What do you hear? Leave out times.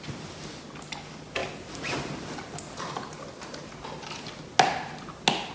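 A dog gnawing and crunching a chew stick treat: faint, irregular crunches and clicks.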